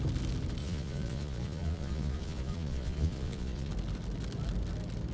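Heavy rain hitting a moving car's windshield and roof, heard from inside the cabin, over a steady low rumble of the car and tyres on the wet road.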